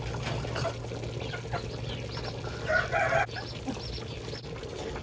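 Chickens clucking, with one louder call about three seconds in.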